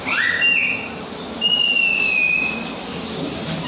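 High whistles: a short rising whistle about a third of a second in, then one long, slightly falling whistle lasting about a second, with more whistled notes starting near the end.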